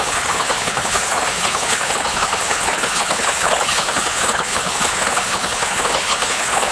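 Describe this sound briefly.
Pakistan Railways express passenger coaches passing close at speed: a loud, steady rush of wheels and air with clickety-clack from the rails.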